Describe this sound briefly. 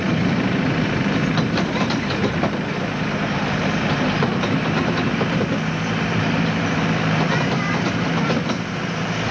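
Miniature park train running along its track, heard from the carriage: a steady engine hum with the rumble and clatter of the wheels on the rails.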